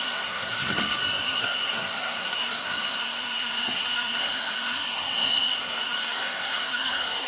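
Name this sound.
hand mixer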